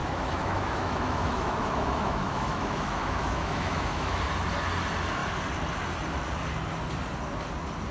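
Steady road traffic noise: a continuous hum of cars passing on a city street, with no single vehicle standing out.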